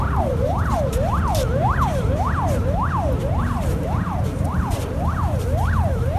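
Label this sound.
siren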